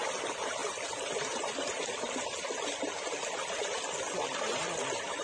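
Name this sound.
stream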